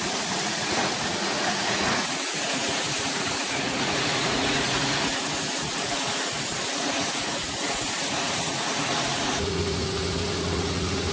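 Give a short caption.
Pressure-washer jet spraying clay roof tiles, a steady loud hiss of high-pressure water.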